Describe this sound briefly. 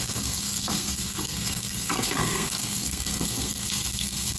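Paneer pieces shallow-frying in hot oil in a kadai, a steady sizzle, with a few sharp clicks of the utensil against the pan as the pieces are turned.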